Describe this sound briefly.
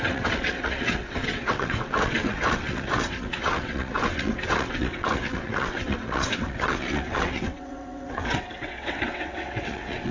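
Caterpillar compact track loader running with a hydraulic auger attachment drilling a fence post hole: a steady engine drone.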